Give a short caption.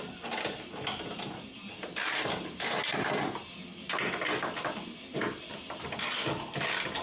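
Hand socket ratchet clicking in repeated runs, stroke after stroke, as 14 mm bolts are backed out, with an occasional sharper metal clink.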